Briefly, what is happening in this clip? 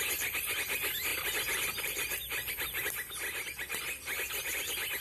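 Bird-trapping lure call played from a small speaker: continuous, dense bird twittering.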